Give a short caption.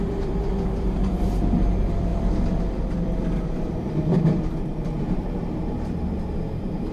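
JR Central 313 series electric train running, heard from inside the car: a steady rumble of wheels on rail with a few clacks.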